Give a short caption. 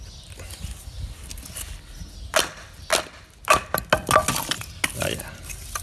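Taramundi 445 fixed-blade knife chopping into a very dry pine stick.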